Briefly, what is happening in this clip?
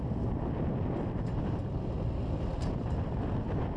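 Case 730 tractor's four-cylinder engine running at a steady idle, heard close up from the tractor itself.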